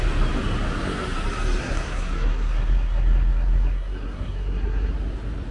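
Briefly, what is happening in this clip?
Street traffic.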